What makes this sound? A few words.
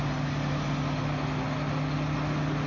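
dump truck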